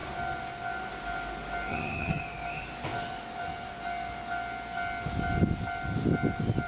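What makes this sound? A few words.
crossing bell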